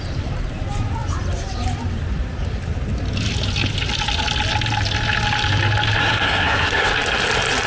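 Papor (thin lentil wafer) frying in a large wok of hot oil: a crackling sizzle starts about two and a half seconds in as the wafer goes into the oil and grows louder. A low steady hum runs underneath.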